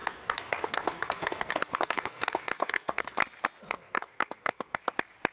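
A small group of people clapping: quick, uneven, sharp claps close by, thinning out and stopping about five and a half seconds in.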